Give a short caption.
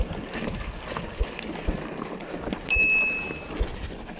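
Mountain bike rolling down a loose, rocky dirt trail: a running rattle of clicks and knocks from the tyres and frame over stones.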